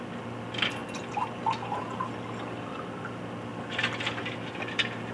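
Steady background hum with scattered light clicks and rustles, in two clusters: one about half a second in and one around three and a half to four and a half seconds in.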